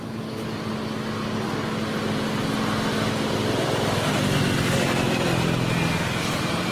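A motor vehicle's engine passing by off-screen: its hum grows steadily louder to a peak about four to five seconds in, then fades.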